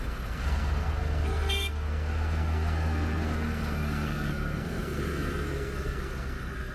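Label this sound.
tractor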